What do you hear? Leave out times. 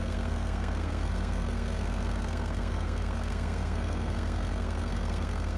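Fordson Major tractor's four-cylinder diesel engine idling steadily while it warms up toward 180 °F, the temperature at which its tappets are to be set hot.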